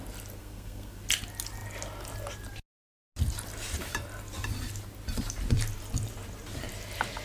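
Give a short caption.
Close-miked eating by hand: fingers squishing and mixing rice on a stainless steel plate, with chewing and small wet mouth clicks, over a steady low hum.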